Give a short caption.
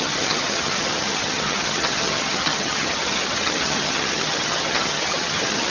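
Steady, even hiss of background noise, with no shots or handling sounds.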